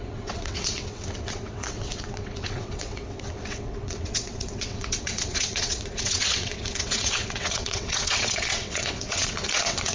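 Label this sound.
foil wrapper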